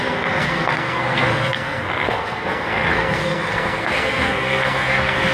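Ice hockey skates scraping and carving on the rink ice around the goal, with a few sharp clacks of sticks and puck.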